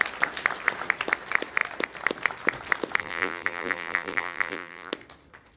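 Congregation applauding, with one clapper close by striking about four or five claps a second above the general clapping. The applause fades out about five seconds in.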